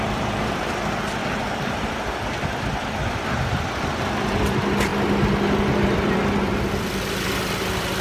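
2016 Audi TT's 2.0-litre turbocharged four-cylinder engine idling steadily. It grows a little louder for a few seconds midway, and there are a few faint clicks.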